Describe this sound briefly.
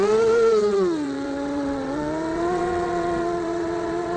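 Brushless motors and two-blade propellers of a small quadcopter, heard from its onboard camera: a steady whine whose pitch rises and falls with the throttle.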